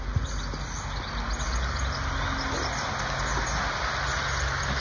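Small garden birds chirping, a quick run of short high notes, over a steady hiss and low hum.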